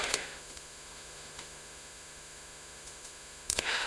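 Pause in a narrated recording: a steady low background hum with a few faint clicks.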